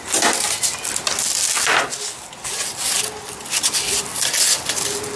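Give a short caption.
Foam and the thin aluminium templates being handled: a few short rustling, scraping bursts.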